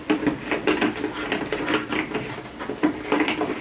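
The side screw knobs of a Steelbird SBA-6 open-face helmet's visor mount being turned loose by hand, giving an irregular run of small clicks and rattles, a few a second.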